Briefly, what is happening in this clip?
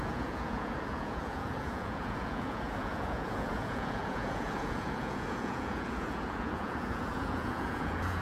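Road traffic driving past close by: cars and vans, a continuous engine rumble.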